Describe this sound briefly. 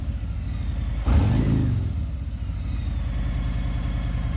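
Harley-Davidson Road Glide Special's V-twin engine idling steadily through Vance & Hines slip-on mufflers.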